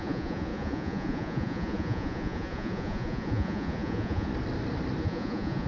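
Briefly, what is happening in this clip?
BMW R1250GS Adventure motorcycle cruising at a steady speed: its boxer-twin engine holds an even note under constant wind rush and tyre noise, picked up by a camera mounted at the front of the bike.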